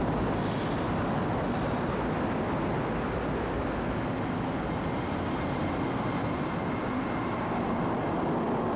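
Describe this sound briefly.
Kobe Municipal Subway 6000-series electric train pulling out of a station, with a steady running rumble.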